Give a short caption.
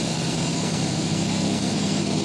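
Aluminium dross pulverizer running, a belt-driven mill powered by an electric motor, giving a loud, steady machine drone with a low hum.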